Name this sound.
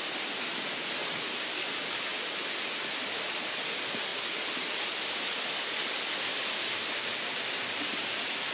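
river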